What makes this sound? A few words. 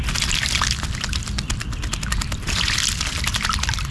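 bird bathing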